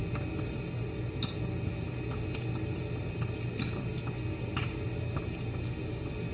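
A few faint, irregular clicks and ticks of a flat screwdriver working the screws of an outboard engine carburetor's side plate, over a steady low hum.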